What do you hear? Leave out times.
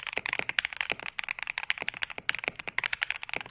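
Fast continuous typing on a Mode Eighty keyboard with an FR4 plate and PE foam mod, fitted with stock, unlubed Akko CS Vintage White linear switches.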